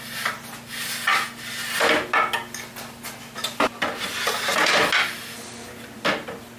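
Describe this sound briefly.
A power tool hammering in rapid, even pulses.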